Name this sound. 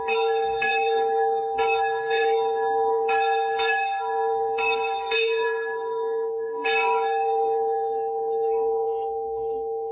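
bell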